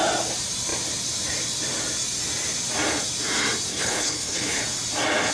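A person breathing heavily, a few separate breaths over a steady hiss.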